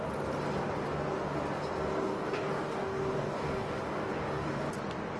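City street traffic noise with a vehicle engine running steadily; its hum drops away near the end, and a couple of faint clicks are heard.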